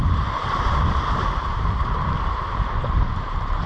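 Wind buffeting the microphone in uneven low rumbles over a steady rushing of the sea against the rocks.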